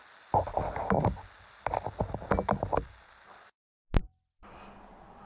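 Handling noise: two runs of sharp knocks and clicks, then a moment of dead silence broken by one loud sharp pop, typical of an edit or restart in the recording.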